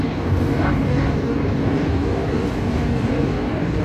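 Steady low rumble and hum of an Israel Railways double-deck passenger train standing at the platform with its locomotive running.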